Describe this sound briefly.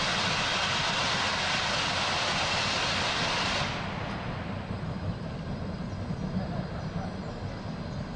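Steady, loud hiss of steam venting from three geared steam locomotives (Shay and Heisler types) as they start off side by side.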